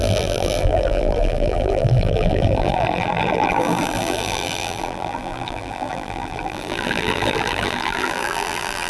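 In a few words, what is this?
scuba bubbles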